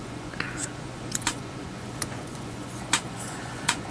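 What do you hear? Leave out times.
Scattered small, sharp clicks and ticks from hand work at a fly-tying vise: thread being wrapped and tensioned from the bobbin as bucktail is bound onto a tube fly.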